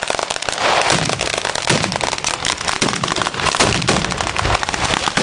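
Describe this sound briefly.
Ground barrage of firecrackers (a batteria alla bolognese) going off in a dense, rapid stream of bangs and crackles, with a few louder bangs standing out.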